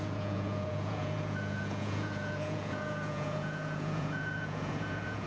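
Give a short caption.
Heavy diesel plant running steadily: a hydraulic excavator working a rock grab, its engine note shifting with the hydraulic load.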